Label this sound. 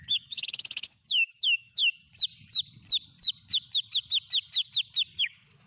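leafbird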